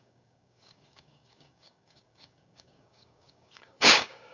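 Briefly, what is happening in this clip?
Metal dental pick scraping and clicking in the grooves of a brass fuel filler cap insert, clearing out the charred remains of the old rubber gasket so a new one can seat flat. The pick makes short scratchy strokes in quick runs.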